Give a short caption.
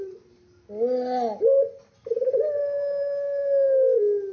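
Puter (Barbary dove) cooing.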